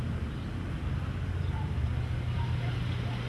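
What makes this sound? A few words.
engine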